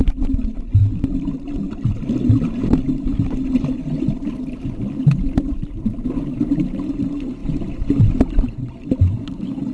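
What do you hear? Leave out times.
Muffled underwater sound picked up by a camera held below the surface: a steady low hum with water noise.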